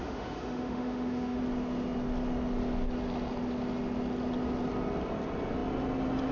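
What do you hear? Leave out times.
Piranha 5 eight-wheeled armoured vehicle's diesel engine and tyres as it drives past.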